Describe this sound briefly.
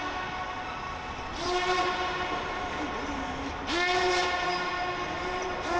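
Whine of an F3P model plane's T-Motor BPP-4D brushless motor and propeller in flight, a steady pitched drone that surges up several times as the throttle is opened, each surge starting with a short rise in pitch.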